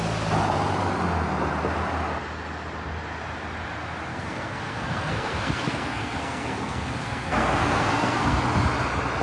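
Road traffic: cars passing close by on the street. One goes past with a low engine hum and tyre rush in the first couple of seconds, and another rushes past near the end.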